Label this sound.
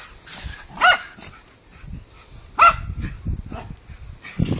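dog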